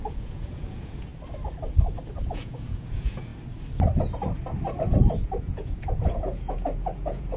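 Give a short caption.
Domestic chickens clucking in their coop.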